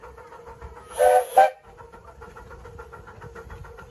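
Whistle of a 7¼-inch-gauge miniature steam locomotive, sounding a longer blast and then a short second one about a second in. A faint, even rhythmic beat from the working locomotive follows.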